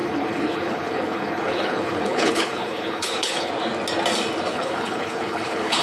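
Potato-and-pea curry simmering in a kadai on a gas burner: a steady bubbling hiss, with a few light metal clinks from the steel lid and spatula, and the lid coming off near the end.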